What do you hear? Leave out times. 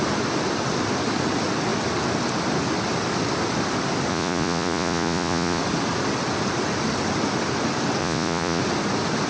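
A fast-flowing creek rushing over rocks: a steady, unbroken rush of water.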